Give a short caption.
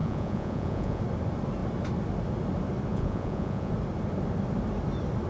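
Steady drone of a Boeing 737 airliner cabin in flight: engine and airflow noise, heaviest in the low end.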